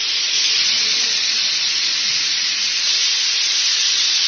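Tap water running steadily into a stainless steel sink, a constant hiss.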